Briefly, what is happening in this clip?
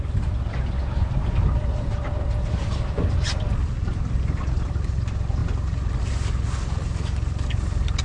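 Steady low rumble of wind and boat noise on the microphone, with a few light clicks and knocks as a crab is handled and held against a plastic crab gauge.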